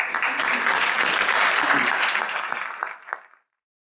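Audience applauding, a dense patter of many hands clapping that dies down and cuts off about three and a half seconds in.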